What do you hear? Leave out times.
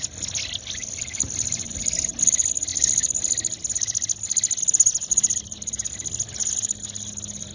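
Thirteen-day-old American robin nestlings begging for food from a parent at the nest.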